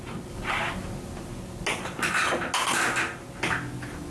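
Hollow knocks and clatter of a long PVC pipe being picked up and handled, with a cluster of several sharp knocks starting about two seconds in.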